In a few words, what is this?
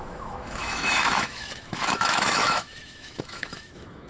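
siren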